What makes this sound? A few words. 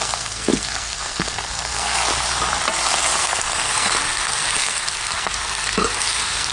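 frying food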